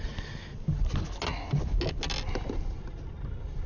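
Scattered clicks and knocks of handling aboard a small fishing boat while a caught crappie is held and moved, the sharpest knock about halfway through, over a steady low rumble.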